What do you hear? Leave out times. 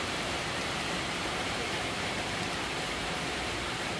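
Rain falling steadily on flooded ground and standing water, an even hiss.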